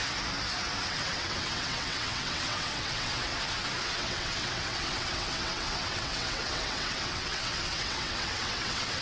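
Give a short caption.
Steady, dense machinery din of a running puffed-snack production line, conveyors and hoppers moving snack balls, heard as an even rushing noise with a strong high hiss.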